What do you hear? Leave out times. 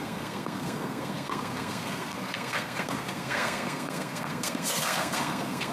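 Tennis ball struck by rackets in a rally.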